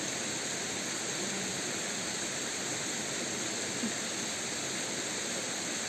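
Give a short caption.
Steady rushing of a rocky mountain stream, an even hiss with no breaks.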